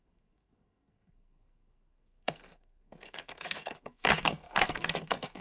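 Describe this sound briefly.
Water glugging out of a plastic bottle into the water tank of a Microhoo mini air cooler, in two spells of loud bursts with a pause between.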